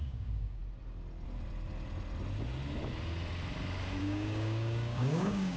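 B20 VTEC-swapped Honda Civic's inline-four idling, blipped twice: a small rev about halfway through and a bigger one near the end that rises and falls back to idle. The engine idles steadily after its throttle position sensor was recalibrated.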